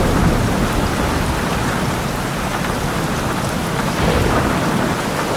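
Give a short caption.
Thunderstorm: steady heavy rain with rolling thunder.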